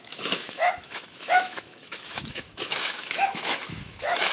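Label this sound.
dog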